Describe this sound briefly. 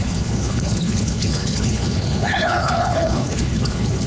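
Outdoor ambience.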